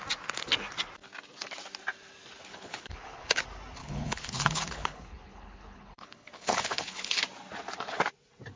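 Car tyre slowly rolling over and crushing objects on asphalt, including plastic shampoo bottles, a phone and soft packaged food. It gives a string of sharp cracks, crunches and squelches, with louder bursts of crushing noise near seven seconds and again in the last second.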